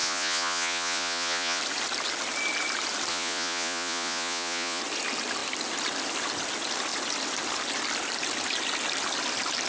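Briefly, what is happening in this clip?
A stream flowing steadily: a constant rush of running water with fine trickling and splashing detail.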